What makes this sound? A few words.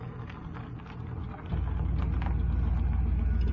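vehicle engine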